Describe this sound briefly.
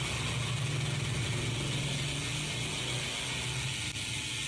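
Road bike's rear freehub clicking steadily as the rear wheel spins freely on a stand.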